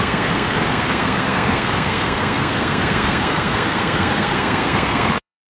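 Steady rush of white water from a fast mountain river running over rocks, which cuts off suddenly about five seconds in.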